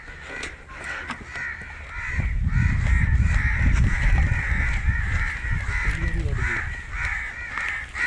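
Crows cawing over and over, several harsh calls a second throughout. A low rumble on the microphone swells from about two and a half seconds in and fades after about seven.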